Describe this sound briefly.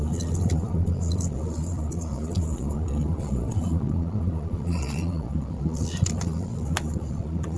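Car cabin noise while driving in slow freeway traffic.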